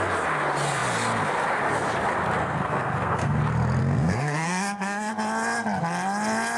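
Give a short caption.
Rally cars driven flat out on a snow stage, engines revving high and dropping again and again as each car passes. Several cars are heard in turn, with abrupt cuts between them.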